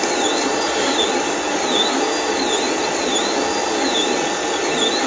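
Tevo Black Widow 3D printer running a print: its stepper motors whine in a regular cycle, rising and falling in pitch a little more than once a second, over a steady fan hum.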